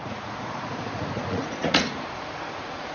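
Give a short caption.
Skateboard trick attempt on brick paving.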